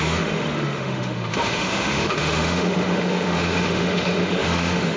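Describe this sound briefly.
Mahindra Arjun 605 DI tractor's diesel engine running steadily while its hydraulics tip a trolley load of sand.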